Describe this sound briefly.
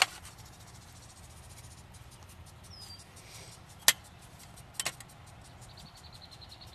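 Concrete patio block being tapped down level.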